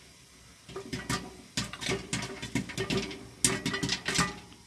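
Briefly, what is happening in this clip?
Irregular clinks and knocks of a small metal teapot being handled and set down on a gas heater's metal top, over a faint steady hum.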